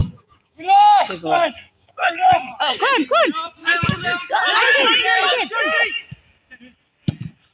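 Men shouting and crying out in drawn-out rising-and-falling calls during a goalmouth scramble in a football match, with a few sharp thuds, once near the start, once about halfway and once near the end.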